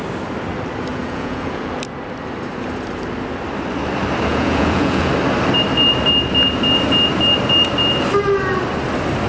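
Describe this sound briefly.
City bus running in street traffic: a 2006 New Flyer D40LFR with a Cummins ISM diesel engine and Voith automatic transmission.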